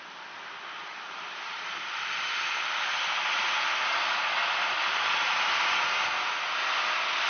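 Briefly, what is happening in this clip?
Small single-engine propeller airplane running as it rolls along the runway.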